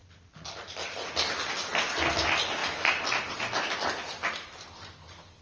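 Audience applauding. The clapping starts a little under half a second in, holds for a few seconds and dies away near the end.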